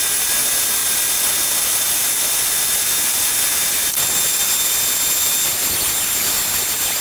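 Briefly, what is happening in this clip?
Angle grinder with a cut-off wheel cutting steel rod stock held in a lathe chuck.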